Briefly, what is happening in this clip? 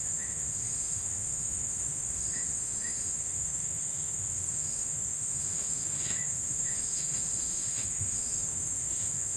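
Steady, shrill chorus of insects such as crickets or cicadas.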